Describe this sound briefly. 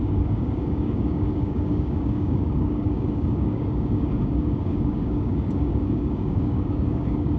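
Steady cabin noise of an Airbus A320 in flight, heard from a window seat over the wing: engine drone and rushing airflow with a steady low hum.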